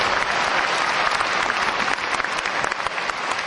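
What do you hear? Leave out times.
A large audience applauding steadily, many separate hand claps blending into a dense wash.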